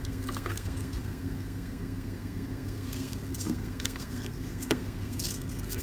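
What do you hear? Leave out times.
Macramé cord being handled and pulled tight as clove-hitch knots are tied by hand: faint scattered clicks and soft brushing over a steady low hum.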